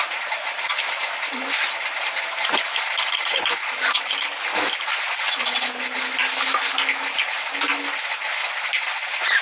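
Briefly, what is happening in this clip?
Scattered small metallic clicks and taps of a screwdriver and loose parts being worked in a tractor distributor as the breaker points and condenser are removed.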